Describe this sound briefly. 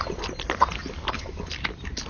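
A small metal spoon scraping, pressing and smoothing wet cement mortar: a quick, irregular run of wet clicks and squelches.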